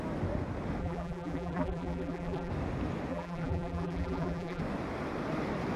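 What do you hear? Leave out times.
Whitewater rapids rushing steadily and loudly around a kayak, with wind buffeting the microphone.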